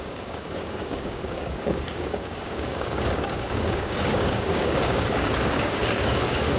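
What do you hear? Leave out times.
Kayak hull breaking through a quarter-inch sheet of solid ice: the ice cracks, crunches and scrapes along the hull without pause, with sharper cracks now and then.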